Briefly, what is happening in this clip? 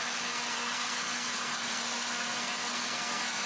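Claas Jaguar 970 self-propelled forage harvester chopping maize and blowing it into a trailer driven alongside: a loud, steady mechanical drone with a held whine.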